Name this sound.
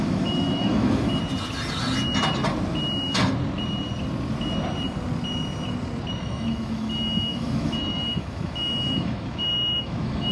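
skiploader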